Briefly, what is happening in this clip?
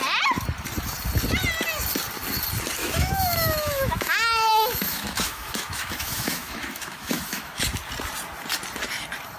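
Young children's high-pitched voices, calls and squeals several times, with low knocks and scrapes in between.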